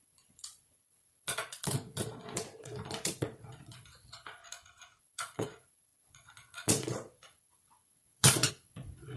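Plastic K'nex rods and connectors clicking and clattering as they are handled and fitted together, in irregular bursts with quiet gaps, loudest toward the end.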